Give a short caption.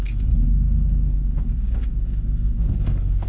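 2006 Nissan Armada's 5.6-litre V8 running at low revs as the SUV drives slowly over a rough dirt trail, heard from inside the cabin, with loose items rattling and clicking as it bumps along.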